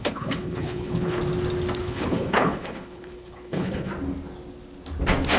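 Hydraulic elevator car doors sliding shut, ending in a heavy thud near the end as they close, with a steady hum in the background.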